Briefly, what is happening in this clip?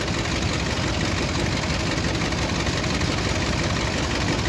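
Sand dredger's engine running steadily, a loud, even drone that does not change.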